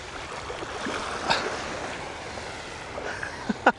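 Small surf waves washing onto a sandy beach at the water's edge, a steady rush of water, with a short voice sound just before the end.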